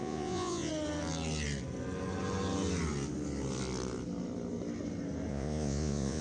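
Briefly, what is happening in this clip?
Several road-racing motorcycles passing at full speed one after another. Each engine's note drops in pitch as it goes by.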